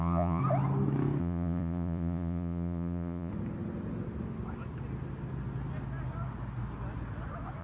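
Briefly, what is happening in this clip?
A car engine revving hard, its pitch climbing and falling several times.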